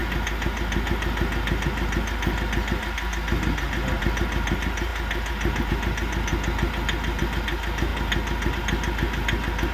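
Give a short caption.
Mahindra Scorpio's mHawk four-cylinder common-rail diesel idling rough with a rapid, steady tak-tak knock. This is a cylinder cut-out test, with injector connectors being pulled one at a time to find the bad one. The mechanic puts the knock and vibration down to one faulty injector.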